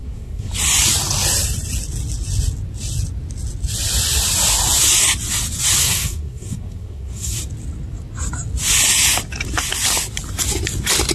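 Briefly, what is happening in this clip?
Knife cutting vegetables and cheese for a pan dish: irregular scraping and crunching cuts with sharp clicks now and then.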